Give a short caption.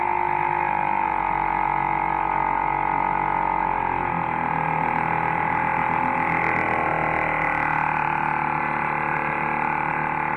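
1948 Hiawatha 1.5 hp two-stroke outboard motor running in a test tank, running pretty good and pumping water.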